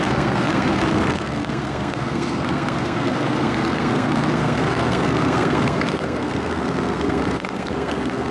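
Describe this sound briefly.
Raindrops ticking steadily on an umbrella, over the low steady drone of a passing bulk freighter's engine, which fades as the ship moves away.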